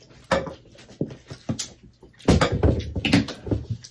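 A string of knocks and clatters from dishes, utensils and bottles handled on a dining table: a few single knocks, then a louder cluster about two and a half seconds in.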